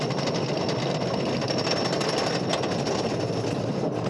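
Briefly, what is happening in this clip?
Switchback wooden roller coaster train rattling steadily on its track, a rapid continuous clatter with a faint high whine over it.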